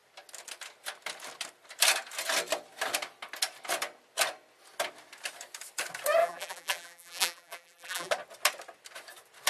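Rapid, irregular clicks, knocks and scraping of plastic and metal parts being handled inside a desktop computer case while a graphics card is worked into place.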